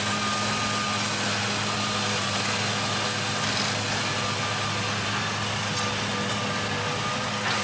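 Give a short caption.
John Deere 200 excavator's diesel engine running steadily under load as it digs, with a steady high whine over the engine note.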